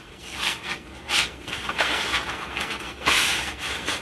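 Rustling and scraping of a cardboard box of dry bucatini pasta being handled, in a string of scratchy bursts that thickens in the second half, loudest a little after three seconds in.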